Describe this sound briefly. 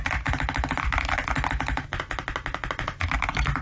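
Epomaker RT100 mechanical keyboard being typed on.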